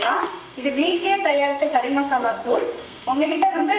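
Chopped onions sizzling in oil in a black kadai, stirred and scraped with a wooden spatula, with a woman's voice talking over it.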